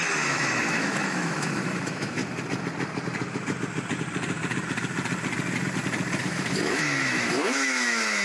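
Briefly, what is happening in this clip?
1977 Yamaha RD400's 399cc two-stroke twin idling and blipped by hand on the throttle.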